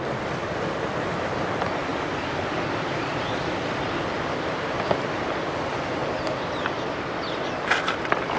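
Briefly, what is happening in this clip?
Steady rushing noise of sea water and wind.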